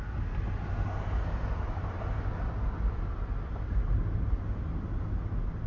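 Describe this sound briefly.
A car driving along: steady low road and engine rumble.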